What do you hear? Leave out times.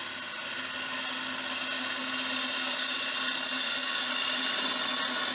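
A gouge cutting across the face of a wood blank spinning on a Laguna wood lathe, facing it off: a steady hiss of shavings over the lathe's low hum.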